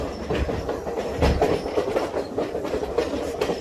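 Train running along the track: a steady rumble with the wheels clicking and clattering over the rail joints, one louder clack about one and a half seconds in.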